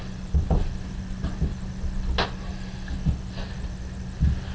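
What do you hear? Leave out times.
Scattered light knocks and clicks as a DRO scale and its mounting bracket are handled and positioned against a mill table, over a steady low hum.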